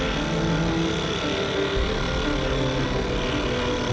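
Ryobi scroll saw running steadily, its reciprocating blade cutting through a wooden board.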